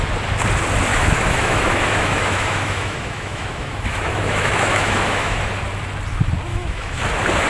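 Small sea waves washing in the shallows, the surf noise swelling twice as waves come in, with wind rumbling on the microphone.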